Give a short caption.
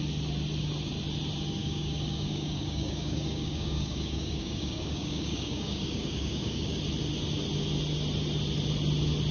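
Automatic edge banding machine running: a steady motor hum under a constant high hiss.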